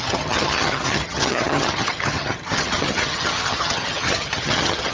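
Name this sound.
plastic bag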